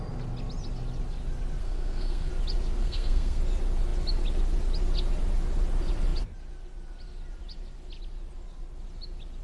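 Small birds chirping now and then over a low, steady outdoor rumble. The rumble cuts off abruptly about two-thirds of the way through, leaving the chirps over a quieter background.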